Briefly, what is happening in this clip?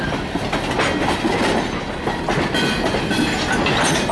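Freight train of covered hoppers and tank cars rolling past close by, the wheels clicking steadily over the rail joints.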